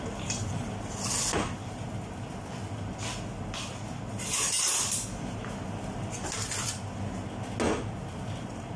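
Kitchen handling sounds: three separate sharp knocks, like things being set down or a cupboard shutting, and a brief rushing hiss about halfway through.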